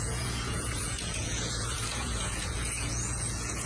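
Radio-controlled drift cars running on an asphalt track: high electric-motor whines rising and falling in pitch, with a few short sharp ticks, over a steady low hum.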